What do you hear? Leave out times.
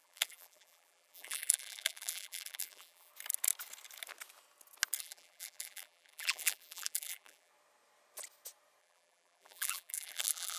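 Intermittent metallic clicking, scraping and clatter of hand tools and bolts against the underside of a car as a jacking rail is fitted, in bursts with short pauses between.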